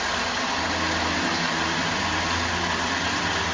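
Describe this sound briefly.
Metal lathe running, turning an aluminium Kawasaki Ninja R cylinder head while a carbide tool cuts its combustion dome.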